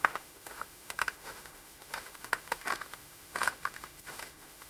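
Footsteps crunching on dry leaf litter and twigs, an uneven run of short crackles.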